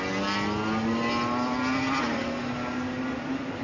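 MotoGP race motorcycle engine accelerating past the circuit, its pitch climbing steadily. It steps down slightly about two seconds in, like an upshift, and then keeps rising.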